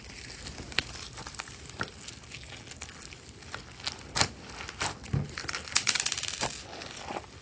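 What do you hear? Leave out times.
Hands stretching, folding and squeezing glossy slime mixed with foam beads and glitter: irregular sticky crackling and popping clicks.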